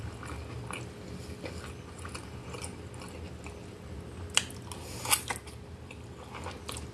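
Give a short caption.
Close-miked eating: chewing of soft, cheesy baked instant noodles, with scattered sharp clinks of a metal fork against a glass plate. A steady low hum runs underneath.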